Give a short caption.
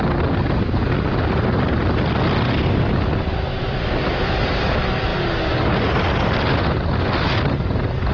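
Can-Am Maverick X3 Turbo side-by-side running at speed on a dirt road: a steady engine drone under heavy wind buffeting on the microphone.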